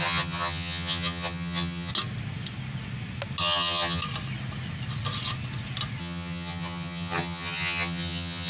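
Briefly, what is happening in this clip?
Food-preparation handling: many small irregular clicks, taps and rustles from a knife, plate and plastic bag being worked by hand, over a steady low hum.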